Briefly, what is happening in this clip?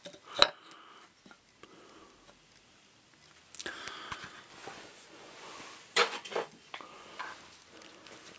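Clicks and clattering knocks of hard objects being handled.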